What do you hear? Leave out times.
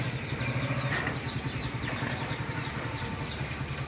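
A steady low engine hum of an idling vehicle, with birds chirping over it in many short, quick falling notes.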